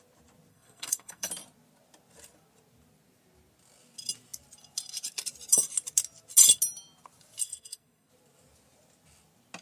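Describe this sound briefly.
Small metal parts and tools clinking, tapping and rattling against a Singer portable sewing machine being taken apart for cleaning.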